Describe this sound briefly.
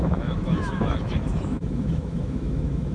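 Wind rushing over the microphone above the steady low rumble of a moving vehicle's engine and tyres on the road, heard from the vehicle itself.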